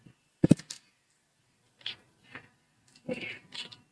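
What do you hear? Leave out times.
Potting mix of soil and pine-bark chips being tipped into a plastic flower pot and handled: irregular rustling, scraping and small clicks.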